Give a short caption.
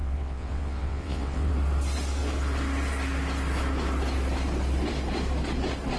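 A diesel passenger train approaching and running past close by, with a deep rumble.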